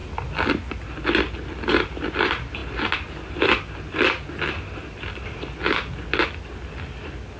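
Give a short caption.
A mouth chewing chunks of cornstarch.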